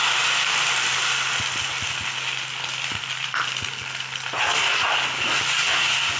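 Beaten eggs poured into a hot steel pan of fried fish roe, sizzling at once and slowly fading. A single sharp click comes about three seconds in, then the sizzle rises again as a steel spoon stirs the egg through the roe.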